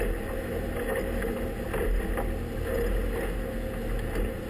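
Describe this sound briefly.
Small inflatable motorboat under way with its engine running steadily, the hull slapping and splashing through choppy water in a stiff breeze, with wind on the microphone.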